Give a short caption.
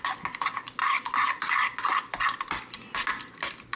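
A metal spoon stirring chunky salsa in a stainless steel bowl, scraping and clinking against the metal.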